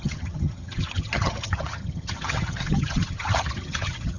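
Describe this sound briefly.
Shallow muddy water splashing and sloshing in irregular bursts as a person wades barefoot and gropes through it by hand for fish, with a few dull low thumps.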